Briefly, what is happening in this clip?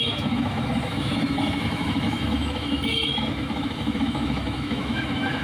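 Steady low mechanical hum, like a motor running.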